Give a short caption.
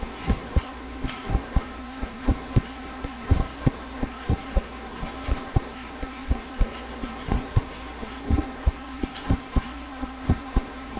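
Computer keyboard being typed on.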